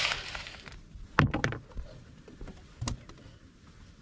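Catfish pieces being handled in a metal bowl: a short rushing noise at the start, then two sharp knocks about a second and a half apart, with a few lighter clicks.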